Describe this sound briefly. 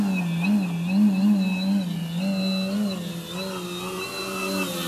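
Model aerobatic plane's motor and propeller droning, the pitch rising and falling again and again with the throttle as it hangs nose-up in a hover and flies low.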